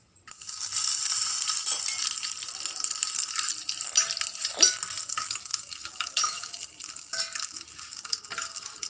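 Curry leaves hitting hot oil with fried mustard seeds and urad dal in a steel pan, the tempering for a kurma: a sudden loud sizzle about half a second in, then steady sizzling with many small crackles as a fork stirs them.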